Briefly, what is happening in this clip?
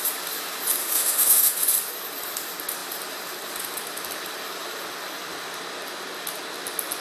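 Multiplaz 3500 steam-plasma torch hissing and crackling as its arc fusion-welds metal without filler rod.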